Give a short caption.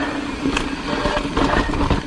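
Pivot Firebird mountain bike riding over rocky trail: repeated knocks and rattles from the bike as it hits rock, over a steady buzz.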